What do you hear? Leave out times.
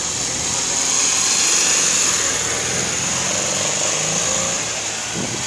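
Small classic cars driving slowly past at low revs.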